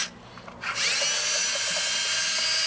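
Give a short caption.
Handheld power drill with a metal bit widening a hole in a plastic part.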